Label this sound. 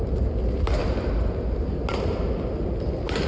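badminton shuttlecock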